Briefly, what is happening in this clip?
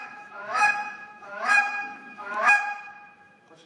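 Goose call blown by hand, imitating Canada geese: a fast run of honks and clucks.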